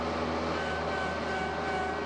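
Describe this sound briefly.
Bobcat skid-steer loader's engine running steadily.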